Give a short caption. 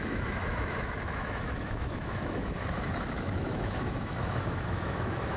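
A convoy of trucks, Scania tractor units among them, driving past with their diesel engines running.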